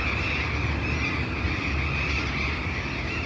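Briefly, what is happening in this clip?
Dawn chorus of many birds calling at once, with a few sharper chirps standing out.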